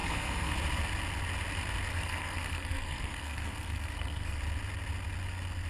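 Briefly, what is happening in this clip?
Car engine running hard as the car slides across a snow-covered ice track, heard through heavy wind rumble on a camera mounted outside the car.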